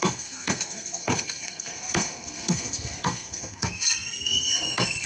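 Knife chopping food on a cutting board: single sharp chops at a steady pace of about two a second, with a short pause about three and a half seconds in. A high, thin whistle with a slight rise sounds over the last chops.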